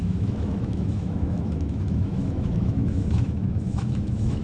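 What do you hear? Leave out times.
Steady low rumbling of wind buffeting the microphone, with a few faint clicks.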